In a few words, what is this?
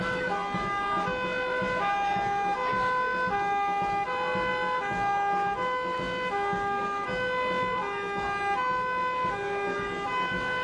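siren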